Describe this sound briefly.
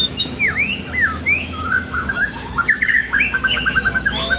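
Several caged blue-crowned hanging parrots calling at once: overlapping high chirps, quick trills and squeaky notes.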